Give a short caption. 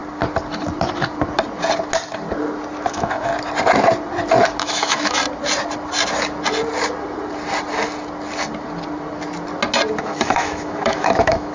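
Sponge dabbing and rubbing acrylic paint onto a thin plastic bottle, making irregular taps and scuffs against the plastic, over a faint steady hum.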